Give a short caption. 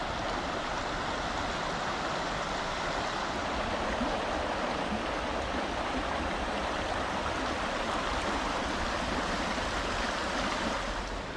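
Shallow river running over a stony riffle: a steady rush of flowing water.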